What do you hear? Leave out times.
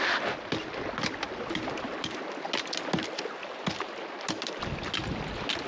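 A canoe being hauled up a rocky lakeshore.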